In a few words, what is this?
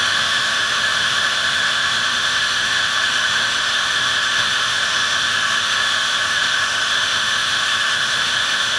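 sewing machine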